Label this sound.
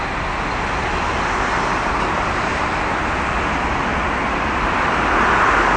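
traffic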